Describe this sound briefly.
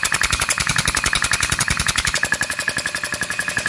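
Belt-driven conversion of an oilless Ironton air compressor running. The pump makes a rapid pitter-patter clatter over a steady high whine.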